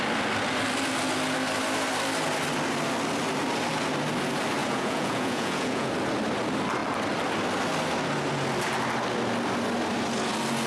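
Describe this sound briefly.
A field of IMCA Hobby Stock race cars running together at racing speed on a dirt oval: a loud, steady mix of many engines at once.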